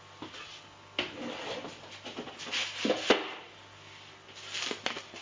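Off-screen kitchen handling: a series of knocks and clatters with some rubbing, loudest about three seconds in.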